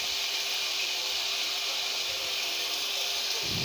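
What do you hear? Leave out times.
Marinated pork and onions sizzling steadily as they fry in a nonstick pan, with a faint steady hum underneath.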